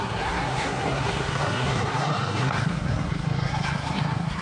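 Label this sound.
water splashing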